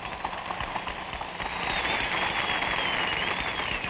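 A large convention crowd applauding, a dense crackle of clapping that swells to its loudest about two seconds in and then eases. A faint high whistle wavers over it through the middle.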